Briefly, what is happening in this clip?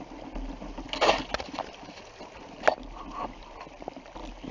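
Mountain bike rolling over a dirt forest trail: irregular rattles and knocks from the bike, with a low rumble of wind on the microphone that comes and goes.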